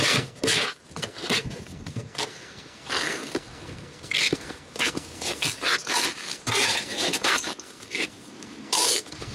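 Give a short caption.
Steel trowel working mortar on concrete blockwork.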